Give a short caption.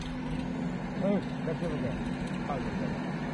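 Diesel engines of a JCB backhoe loader working its digging arm and bucket, with farm tractors running alongside.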